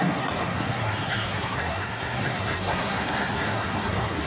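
Busy street din of traffic noise. Two sharp clicks come in the first half-second, and a fast run of short high repeated pulses sounds for a second or two in the middle.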